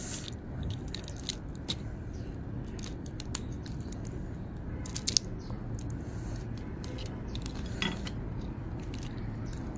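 Fingers peeling cooked crayfish, the shells cracking and crackling in a scatter of small sharp clicks, over a steady low background hum.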